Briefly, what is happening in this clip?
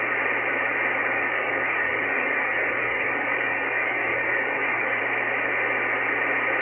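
Icom IC-R8500 communications receiver in upper-sideband mode hissing with band noise as it is tuned slowly across the 2 m satellite downlink. Thin whistling tones glide up and down through the hiss and hold steady for a moment as signals are tuned across.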